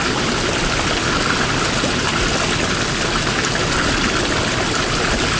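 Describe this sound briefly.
Hot tub water churning and bubbling from the jets.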